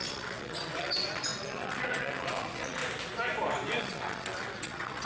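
Table tennis balls clicking off paddles and tables in quick, uneven strikes from several tables, over a murmur of people talking in a large hall.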